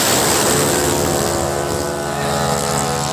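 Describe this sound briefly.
Small racing scooter engine running.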